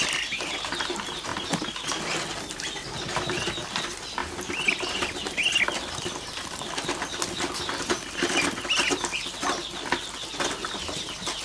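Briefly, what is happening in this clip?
A flock of young Muscovy ducks calling with many short peeps and trills while they feed.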